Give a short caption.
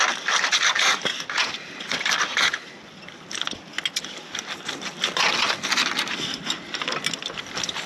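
Aluminium foil crinkling and a knife scraping through a roast chicken as it is carved in a foil tray, in short irregular rustles.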